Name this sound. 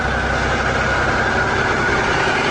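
diesel engine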